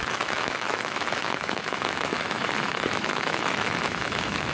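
Steady rain falling on a small forest creek and the wet undergrowth around it, with many close individual drop hits over an even hiss. It cuts off abruptly near the end.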